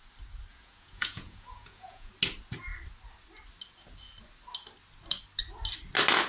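Small metal tools clicking and tapping against an Aisan carburetor's body as its jets are worked on, in a few sharp, separate clicks. Near the end comes one louder, longer clatter of metal.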